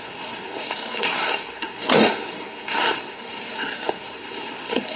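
A cat rummaging in an open drawer of plastic baskets and a plastic bag: light rustling and small clicks, with one sharp knock about two seconds in.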